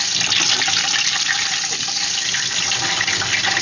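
A breaded pork cutlet (tonkatsu) deep-frying in hot oil: a steady, dense sizzle of bubbling oil.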